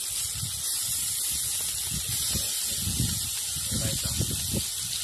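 Steady hiss of liquid sizzling as it is poured into a hot aluminium pot of potatoes and onions over a wood fire, with an uneven low rumble underneath.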